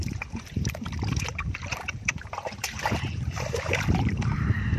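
Gloved hands sloshing and squelching through shallow muddy water and soft mud, with irregular small splashes and wet clicks.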